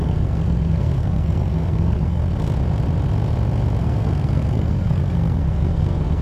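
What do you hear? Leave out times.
Tractor engine running steadily with a low, even drone as the tractor plows snow, heard from a camera mounted on the tractor.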